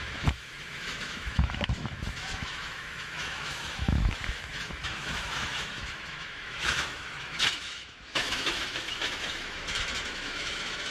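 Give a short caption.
Dark-ride car rolling and rattling along its track with a steady rumble, broken by a string of sharp clunks and bangs.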